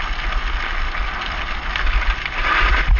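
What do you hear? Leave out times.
Mountain bike rolling fast down a loose gravel track: tyres crunching and rattling over the stones, with wind buffeting the microphone.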